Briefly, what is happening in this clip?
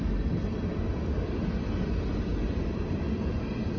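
Loaded coal train's hopper cars rolling steadily past, a continuous rumble of steel wheels on the rails.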